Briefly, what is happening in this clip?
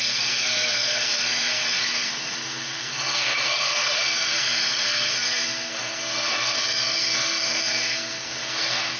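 Air-fed paint spray gun hissing as it sprays paint in passes across a car hood.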